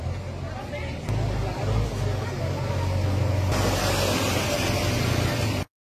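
Steady low rumbling background noise with indistinct voices, growing fuller and hissier partway through, then cutting off abruptly just before the end.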